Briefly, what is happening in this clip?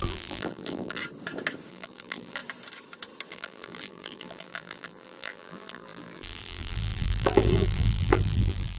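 Chicken pieces sizzling on a Blackstone flat-top griddle, a steady hiss with gusty low rumble from wind on the microphone.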